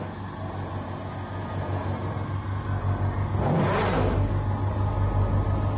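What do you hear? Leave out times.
Glasino multifunction CNC glass cutting table at work.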